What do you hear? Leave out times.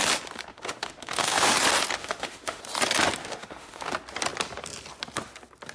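Paper and plastic packaging crinkling and rustling as a parcel of clothes is opened and handled by hand.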